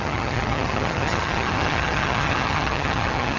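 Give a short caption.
Heavy road traffic passing close by: a steady low rumble of trucks and buses.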